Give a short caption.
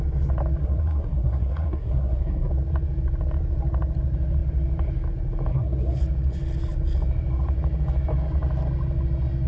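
Small outboard motor on a fishing kayak running steadily at slow trolling speed, a constant low drone with a steady hum, with scattered light knocks and clicks.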